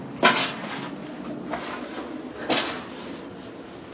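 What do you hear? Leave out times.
Footsteps scuffing and knocking on concrete steps and floor, a few sharp irregular scrapes, echoing in a small bare concrete room.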